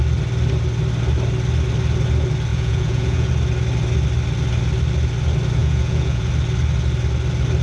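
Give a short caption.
Light float plane's engine and propeller running steadily, heard from inside the cabin: an even, unchanging low drone.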